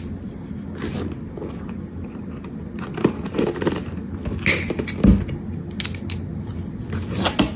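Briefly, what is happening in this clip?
Scissors snipping through the seal on a cardboard product box, amid scattered taps and rustles of the box being handled.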